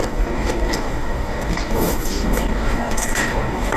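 A person biting and chewing a mouthful of stir-fried water spinach, with wet mouth sounds and scattered small clicks.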